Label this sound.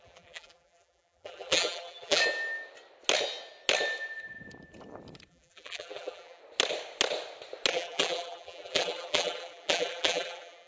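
pistol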